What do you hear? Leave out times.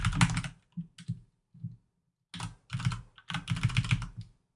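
Typing on a computer keyboard in quick bursts of keystrokes, with short pauses between the bursts.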